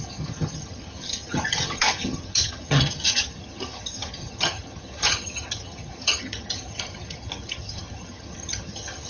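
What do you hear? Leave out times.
Chopsticks clicking and tapping against a ceramic rice bowl and tableware while a child eats: scattered light clicks at irregular intervals.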